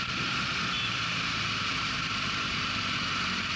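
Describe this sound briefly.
Motorcycle riding at road speed: the engine runs steadily under a loud, even wind rush.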